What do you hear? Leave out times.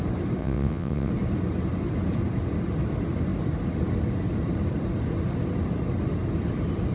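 Steady engine and airflow noise inside the cabin of an Airbus A320 airliner on final approach, an even low rumble that does not change.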